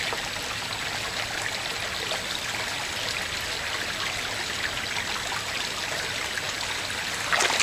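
Shallow water trickling steadily as it flows across a flooded trail. Near the end come a few louder splashing steps through the water.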